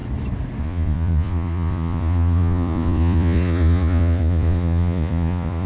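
A car passing by on the street, its engine and tyre noise swelling to a peak about three and a half seconds in, then fading.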